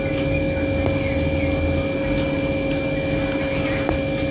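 A metal spoon stirring spiced water in a metal cooking pot, knocking sharply against the pot twice, about three seconds apart, over a steady low hum.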